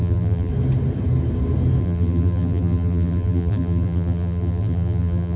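Turboprop engines of an ATR 72 airliner running, heard inside the cabin while it taxis: a loud, steady drone with a low, even propeller hum.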